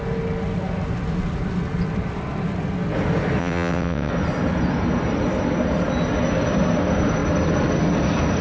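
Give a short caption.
Small twin-engine business jet taking off at full power. Its engines run with a high turbine whine that slowly falls in pitch as it passes and climbs away.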